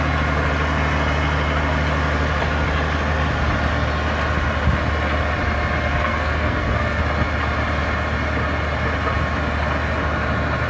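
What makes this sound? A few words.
tractor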